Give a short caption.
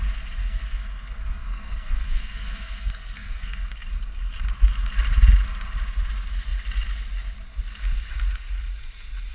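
Wind buffeting the microphone of a skier's camera during a downhill run, a gusty low rumble over the steady hiss and scrape of skis on packed, groomed snow.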